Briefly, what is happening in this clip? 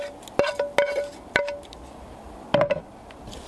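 A ladle stirring thick mashed tapioca in a metal pot, clinking against the pot's side in a quick string of ringing knocks.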